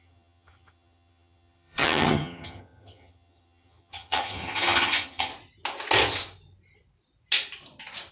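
NX100 spring-piston air rifle, now fitted with a steel spring in place of its nitro piston, being handled: a loud metallic clunk with a short ringing about one and a half seconds in. Then a rough scraping stretch, another sharp knock and a few light clicks.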